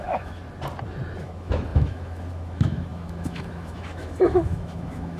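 A football being knocked about on grass by playing dogs: three sharp thumps, about a half, one and a half and two and a half seconds in. A person laughs briefly near the end.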